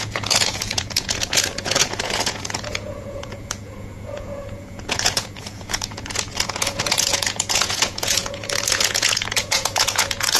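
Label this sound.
plastic packaging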